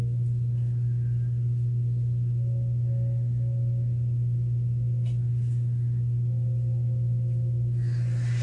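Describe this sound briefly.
A steady low hum runs unchanged throughout, with a few faint soft clicks.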